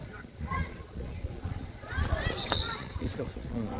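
Voices calling out across an outdoor football pitch during a match. There is one sharp smack a little before three seconds in, the loudest moment.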